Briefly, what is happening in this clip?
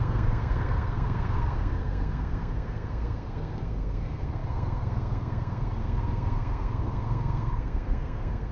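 Yamaha FZS single-cylinder motorcycle engine running steadily as the bike rides on a wet road, with tyre and wind noise, easing off as it rolls up to a toll booth.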